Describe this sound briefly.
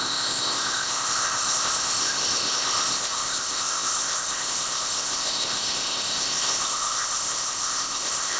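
Kobalt 24-volt 6-1/2-inch cordless circular saw running at full speed and cutting steadily through two stacked half-inch OSB sheets, about an inch deep, with its 24-tooth blade under load.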